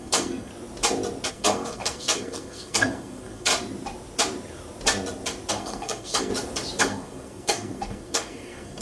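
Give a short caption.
Electric guitar strummed in short, clicky, percussive strokes, playing a polyrhythm of six on four with nine-on-two triplet subdivisions. The strokes come in quick uneven clusters, with faint pitched notes under the clicks.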